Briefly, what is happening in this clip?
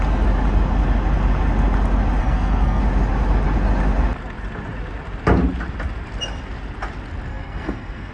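Steady low rumble of an idling diesel locomotive.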